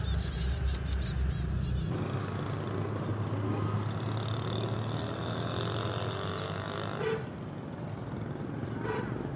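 Street noise with vehicle engines running and a steady low hum. The low hum changes abruptly a little over one and a half seconds in.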